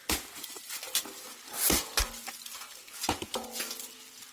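Dry tree branches being snapped by hand: three sharp woody cracks about a second and a half apart, the middle one loudest, each followed by a brief splintering rattle.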